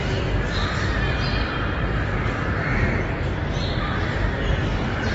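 Crows cawing several times, harsh calls about half a second each, over a steady low rumble.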